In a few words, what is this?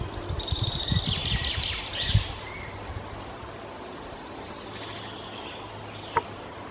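songbird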